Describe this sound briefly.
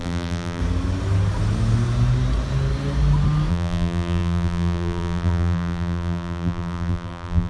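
Car traffic pulling away from a traffic light that has just turned green.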